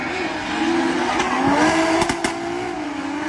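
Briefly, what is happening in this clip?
Drift cars' engines revving on track, their pitch wavering up and down as the throttle works through the slides.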